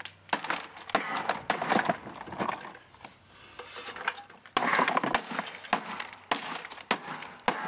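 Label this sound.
hammer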